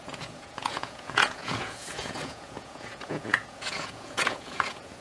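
Glossy pages of a softcover rulebook being leafed through: a string of short, crisp paper flicks and rustles, with a longer swish of a page sliding over about a second in.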